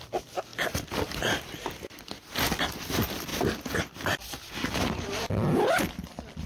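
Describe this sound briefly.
A backpack full of drone gear being handled.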